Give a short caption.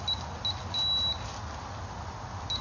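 Wood fire in a fire pit crackling, with sharp pops and short hissing bursts over a steady low rumble. Short, high, same-pitched beeps repeat in small groups throughout.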